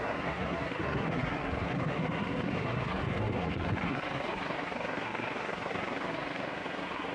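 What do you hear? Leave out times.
Leslie Locke 'Play it Again Sam' DF-361 ceiling fan running fast, its blades giving a steady rush of moving air.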